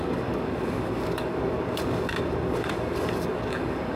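Leaves being stripped by hand from a harvested cannabis plant: several short, sharp snaps and rustles as leaf stems break off. A steady machine hum runs underneath.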